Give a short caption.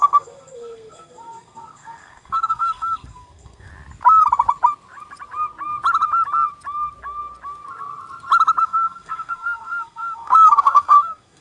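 Zebra dove (perkutut) singing.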